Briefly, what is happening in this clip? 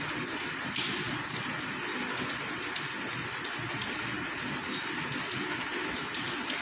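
Steady rain falling, an even patter.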